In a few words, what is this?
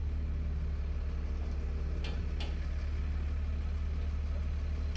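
crane truck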